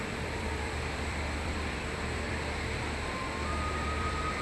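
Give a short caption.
Indian Railways Rajdhani Express passenger train moving along the platform as it departs: a steady rumble of the train rolling past.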